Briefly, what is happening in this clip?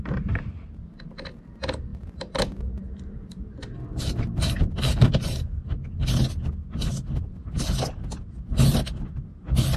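Hand tools working small metal parts on an RC buggy's front shock tower and shocks.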